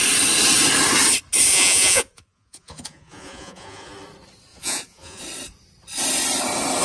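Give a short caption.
Compressed-air blow gun fired in repeated blasts of hiss into the car's body drains to blow them clear.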